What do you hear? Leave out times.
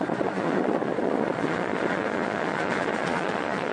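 Wind buffeting the microphone on an open ferry deck: a loud, steady rushing noise, with a faint steady hum of the ferry's engine underneath.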